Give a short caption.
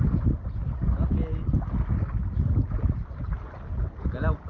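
Wind buffeting the microphone on an open river raft.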